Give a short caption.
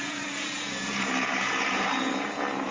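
Align T-Rex 700E electric RC helicopter in flight.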